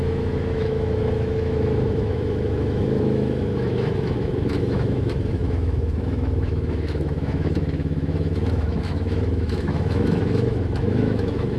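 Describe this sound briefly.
Polaris RZR XP 1000 side-by-side's twin-cylinder engine running at low revs while rock crawling, its pitch rising and falling with the throttle.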